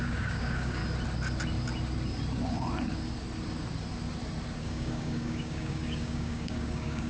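Outdoor ambience: a low steady rumble, with one brief rising call about two seconds in and a few faint ticks.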